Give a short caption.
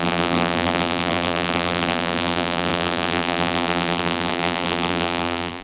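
Steady rushing of waterfalls and cascading water.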